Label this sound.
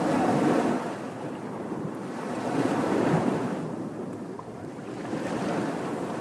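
ocean waves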